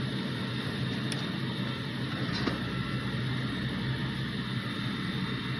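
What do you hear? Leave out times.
Railroad work-train machinery unloading used ties: an engine running steadily.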